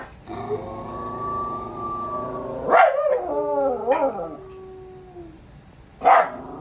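A dog howling along with a wolf howl played on the television: a long steady howl, then wavering howls about three seconds in. Three short loud barks come about three seconds apart.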